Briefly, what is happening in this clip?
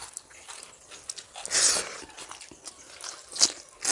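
Close-miked eating: chewing and biting of rice with soya chaap curry and raw salad eaten by hand, heard as an irregular run of small crunches and clicks, with a few louder crunches.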